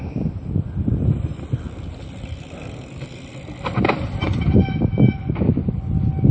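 Mountain bikes riding over a bare rock slab, tyres rolling on the stone, with gusts of wind rumbling on the phone's microphone, loudest near the end.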